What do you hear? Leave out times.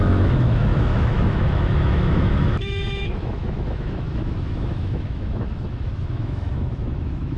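Motorcycle engine running under way on a highway, with wind and road noise on the rider's camera and surrounding traffic.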